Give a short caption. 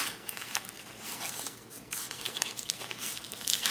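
White plant shipping packaging being opened by hand and pulled off the plant: continuous crinkling with sharp rips and crackles.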